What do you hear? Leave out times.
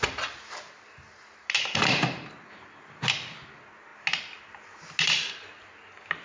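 Aluminium pressure-cooker lid being fitted and twisted shut on the pot.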